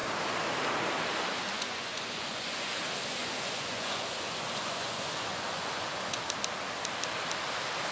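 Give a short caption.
Surf washing onto a beach.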